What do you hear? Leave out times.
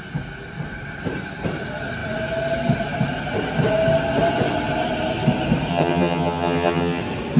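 Sotetsu 12000 series electric train pulling out of the station.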